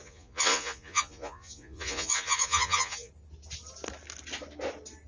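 Plastic clicks and snaps of a Fisher-Price pop-up toy as its buttons and slider are worked and the character heads pop and are pushed down. There are a few single sharp clicks, and a quick even run of clicks about two seconds in.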